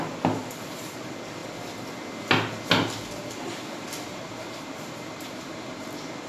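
Short knocks of things being picked up and handled: two right at the start, then two louder ones about two and a half seconds later, over a steady room hiss.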